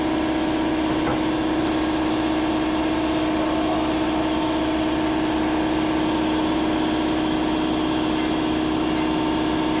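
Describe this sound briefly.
Power drill running steadily as a Rescue Bit cuts out a broken cobalt drill bit lodged in a snapped grade 8 bolt.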